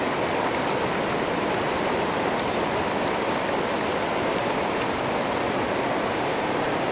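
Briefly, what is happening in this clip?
River rapids rushing over rocks: a steady, unbroken wash of flowing water.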